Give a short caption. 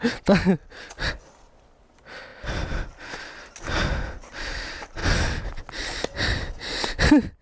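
A rider's breathless gasps and short wordless exclamations.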